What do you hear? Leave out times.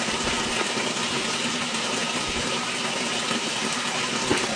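Hands working loose potting soil: crumbly rustling with scattered light taps and knocks.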